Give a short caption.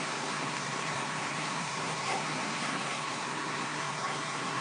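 A gasoline portable generator and an SUV's engine running steadily at idle, a constant mechanical hum with a few steady higher tones above it. The engine is idling while it takes in HHO gas for a carbon-cleaning treatment.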